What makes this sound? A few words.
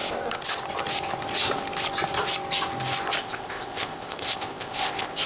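knife cutting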